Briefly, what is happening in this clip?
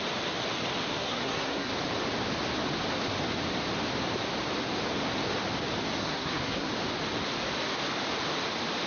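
Steady rush of a swollen, fast-flowing river.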